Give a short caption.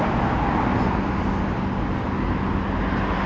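Road traffic passing on a street.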